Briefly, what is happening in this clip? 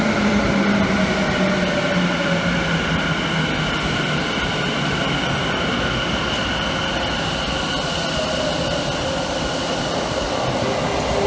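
Subway train braking into the station.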